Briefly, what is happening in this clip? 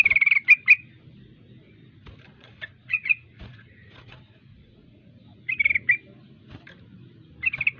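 Yellow-vented bulbul (trucukan) singing in short bursts of rapid, chattering notes. There are about seven phrases with pauses between them, and the last slides down in pitch.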